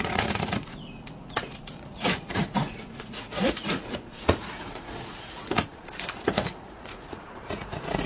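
Packing tape on a cardboard box being slit with a blade and torn, the cardboard flaps scraping and rustling as they are pulled open, with scattered clicks and knocks of handling.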